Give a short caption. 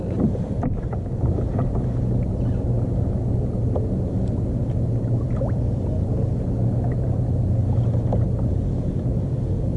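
An engine running steadily with a low rumble and hum.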